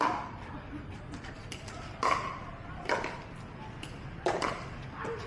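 Pickleball paddles striking the hollow plastic ball in a rally: four sharp pops at uneven intervals, each with a short ring, with fainter taps between them.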